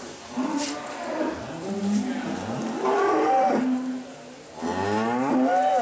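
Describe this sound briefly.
Holstein-Friesian dairy cows mooing, several calls one after another.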